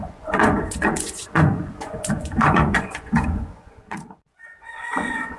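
Chickens clucking and a rooster crowing once near the end, mixed with a few sharp knocks in the first half.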